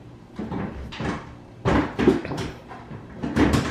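Clear plastic bins being handled in the pull-out freezer drawer of a new refrigerator: a series of knocks and plastic clatters, loudest about two seconds in and again near the end.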